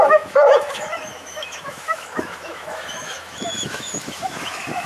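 A young puppy gives a few loud, high yaps in the first second while it tugs at a burlap rag. After that there are only quieter scuffling sounds.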